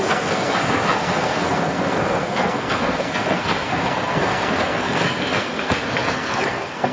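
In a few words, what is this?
steam train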